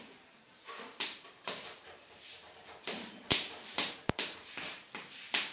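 A baby's hands slapping a stone floor: about nine short, sharp slaps at uneven intervals, several in quick succession past the middle.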